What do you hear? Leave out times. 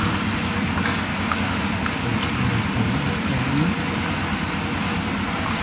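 Forest insects buzzing in a steady high drone that swells and dips slowly.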